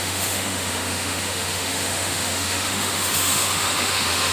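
Diesel engine of a Hino FL235TI truck running at low speed as the truck rolls up close, a steady low hum that pulses faintly and grows a little louder toward the end.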